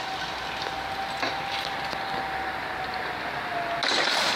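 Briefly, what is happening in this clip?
Level-crossing barrier drive raising the half-barrier booms.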